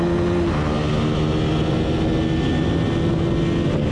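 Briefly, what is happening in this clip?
First-generation Suzuki SV650's 645 cc V-twin engine heard onboard at racing speed, over wind noise.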